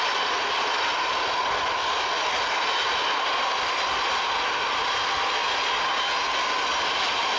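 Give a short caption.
Antonov An-225 Mriya's six turbofan jet engines running at taxi power as the aircraft rolls toward the runway: a steady, unchanging whine with a low rumble beneath.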